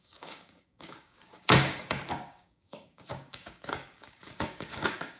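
Oracle cards being handled and shuffled: a run of quick, irregular clicks and taps, with one louder knock about one and a half seconds in.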